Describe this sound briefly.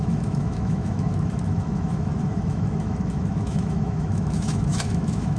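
A steady low mechanical hum over the stove.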